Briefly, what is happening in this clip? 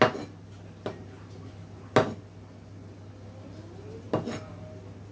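Cleaver-style knife chopping canned mushrooms on a plastic cutting board.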